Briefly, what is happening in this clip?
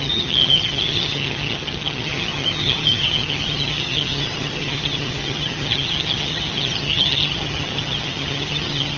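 Several small birds chirping and trilling almost without pause, over a steady low background rumble.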